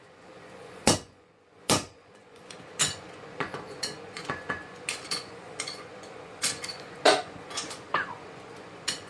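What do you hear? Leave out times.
Irregular metallic clinks and knocks of blacksmithing tools on a steel anvil: tongs, a hammer and a steel blade being picked up and set down.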